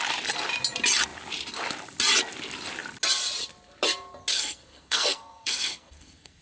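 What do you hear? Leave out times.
Cashews and black raisins frying in ghee in a large iron kadai, sizzling while a metal ladle stirs and scrapes through them. The ladle knocks and scrapes against the pan many times, several strokes ringing briefly.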